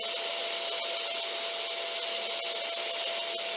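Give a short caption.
Sandpaper held against an olivewood seam-ripper blank spinning on a wood lathe: a steady rubbing hiss over a steady tone.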